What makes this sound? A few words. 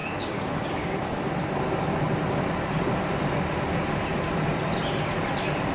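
train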